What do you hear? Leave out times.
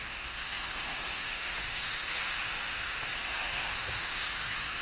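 Ground beef and pork sizzling as they brown in a hot pan on a portable butane stove: a steady, even hiss.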